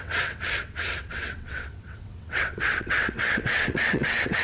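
A woman doing a breath-control exercise: a quick train of short breaths in, about three a second, then after a brief pause a matching train of short breaths out, ten in and ten out to fill and then empty the lungs. The breaths are faint.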